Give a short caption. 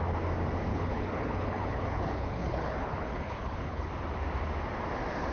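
Traffic on a busy multi-lane boulevard.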